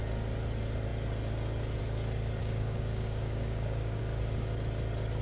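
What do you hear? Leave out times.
Drain jetter's engine running steadily at a constant pitch while it pumps water through the jetting hose into a blocked drain.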